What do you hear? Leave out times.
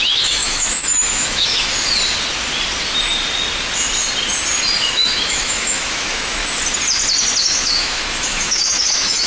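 Several small birds chirping and trilling in quick, scattered calls over a faint steady hiss.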